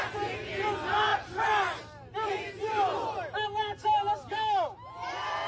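A large crowd chanting and shouting together in a repeated rhythmic call, swelling into sustained cheering near the end.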